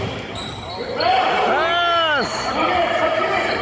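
Basketball bouncing on a hardwood gym floor in a reverberant gymnasium, amid spectator voices, with a drawn-out rising-and-falling squeal about halfway through.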